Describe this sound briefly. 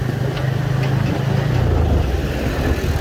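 Motorcycle engine running steadily under way in traffic, its low drone stepping up and down with the revs.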